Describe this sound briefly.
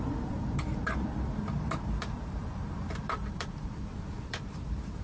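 Screwdriver and small metal parts clicking and clattering against an amplifier chassis as it is worked apart by hand, in scattered irregular clicks.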